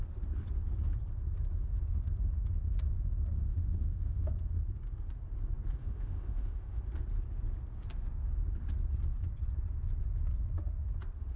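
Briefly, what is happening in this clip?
Cannondale F400 mountain bike rolling along a gravel path: a steady low rumble with many small scattered clicks of grit under the tyres.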